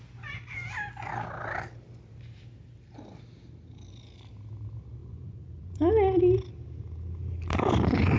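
Domestic tabby cat purring steadily, with a single meow about five and a half seconds in that rises and falls. Near the end come loud rustling and knocks.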